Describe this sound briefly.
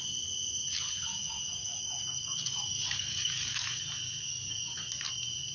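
Drag clicker of a baitcasting reel ratcheting in two rapid bursts as the spool is turned against the drag.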